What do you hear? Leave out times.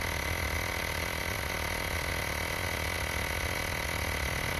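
Xiaomi portable electric air compressor running steadily as it pumps up a car tyre, a fairly loud even buzz with a constant high tone. The pressure is climbing toward its preset 35 PSI.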